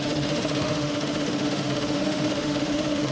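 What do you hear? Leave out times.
Industrial lockstitch sewing machine fitted with a gathering foot, stitching fabric.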